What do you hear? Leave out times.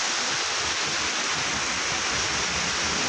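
Heavy rain pouring steadily onto the road. Under it, the tyre hiss and engine hum of cars and trucks driving through the water.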